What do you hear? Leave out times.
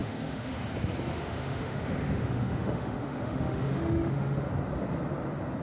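Car engines running at low speed.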